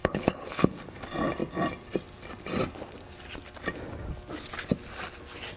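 Concrete retaining-wall cap set down onto the top of a block wall and shifted into position: a few sharp knocks of concrete on concrete with gritty scraping as it slides.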